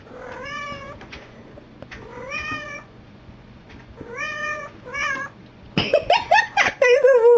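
Tomcat in mating season meowing in long, drawn-out calls, four in the first five and a half seconds. Then comes a burst of louder, sharper cries ending in a long wavering call that falls in pitch.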